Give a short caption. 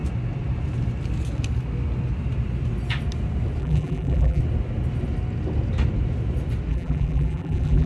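Steady low rumble and hum inside a running Shinkansen bullet train's passenger car.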